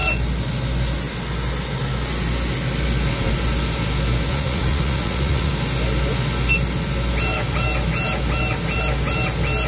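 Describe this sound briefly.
Laguna laser engraver working a bamboo board.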